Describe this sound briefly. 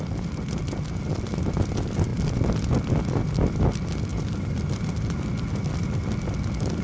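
A large fire burning: a low, noisy rumble with scattered crackles that slowly grows louder.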